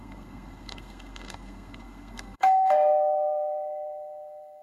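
A two-note ding-dong chime like a doorbell, about two and a half seconds in: a higher note and then a lower one a quarter second later, both ringing on and fading slowly. Before it, faint room tone with a few light clicks.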